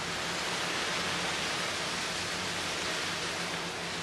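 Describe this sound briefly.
Steady rush of sea water and wind from aboard a small cargo-passenger ship under way.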